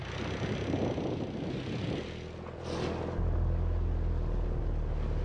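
Small outboard motor driving an inflatable dinghy, with wind and water rushing past. About three seconds in, a loud, steady low engine drone takes over.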